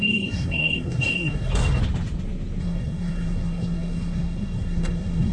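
Tram door-closing warning: a steady, even high beep about twice a second, ending about one and a half seconds in with one loud, sharp sound as the sliding doors shut. A steady low hum from the stopped tram runs underneath.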